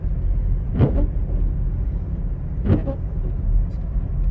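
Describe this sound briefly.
Inside a car's cabin: a steady low rumble of engine and tyres on snow.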